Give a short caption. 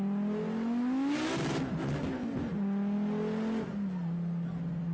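Drift car's engine revving up and down over and over, with tyre squeal as it slides sideways.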